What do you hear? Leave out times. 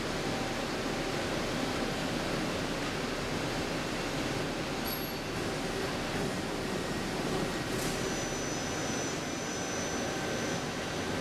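HONOR Seiki VL-66A vertical lathe running while it turns a brake drum: a steady, even machine whir with a constant hum-like tone through it.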